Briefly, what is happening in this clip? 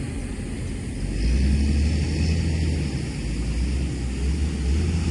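Wind buffeting the microphone: a low rumble that swells and drops in gusts.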